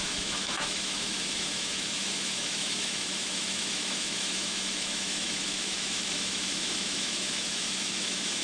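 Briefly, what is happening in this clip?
Freshly baked sausage balls sizzling steadily in their rendered grease on a parchment-lined baking tray.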